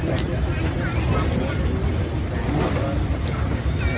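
Indistinct background voices over a steady low rumble.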